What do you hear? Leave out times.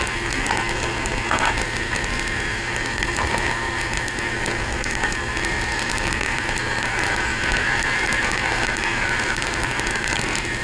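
Airflow rushing steadily over an action camera's microphone in flight under a tandem paraglider, with many small clicks and rattles from the camera and its pole mount.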